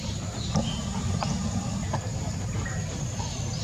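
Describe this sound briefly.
Red-whiskered bulbuls giving short, high chirps scattered throughout, over a steady high-pitched insect drone and a low rumble.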